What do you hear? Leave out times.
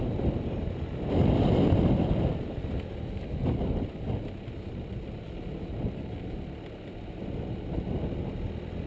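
Nissan Navara D22 4WD driving slowly along a dirt track.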